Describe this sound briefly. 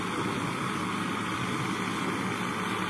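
Heavy vehicle engines running steadily.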